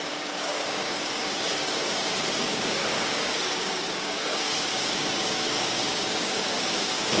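Steady car-factory assembly hall noise: an even hiss with a faint steady machine hum underneath, and a short louder rush of noise near the end.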